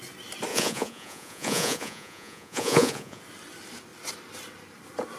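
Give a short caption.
Metal 44-inch mower deck being worked out by hand from under a Cub Cadet garden tractor, dragging over grass.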